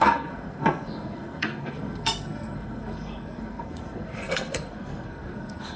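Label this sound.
cutlery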